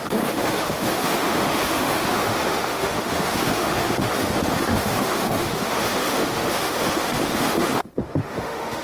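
Steady rushing noise of a person walking through snow towing a loaded plastic sled, with crunching steps and wind on the microphone. It drops and turns quieter about eight seconds in.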